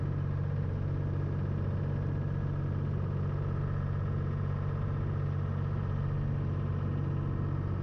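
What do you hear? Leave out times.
Water truck's engine running steadily as the 4,000-gallon truck drives along, a constant low drone.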